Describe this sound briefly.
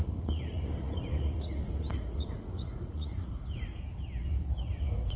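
A bird calling over and over in short, downward-sliding notes, a few high chirps among them, over a steady low rumble of wind on the microphone.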